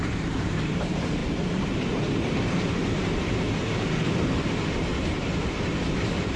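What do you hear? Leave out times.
Diesel-hauled passenger train running along the line, heard from on board.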